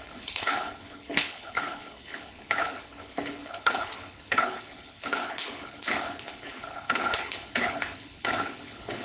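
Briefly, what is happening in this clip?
Peanuts frying in mustard oil in a non-stick kadai, with a steady sizzle.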